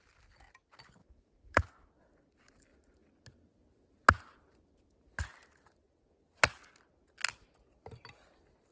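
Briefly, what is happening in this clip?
Firewood being chopped.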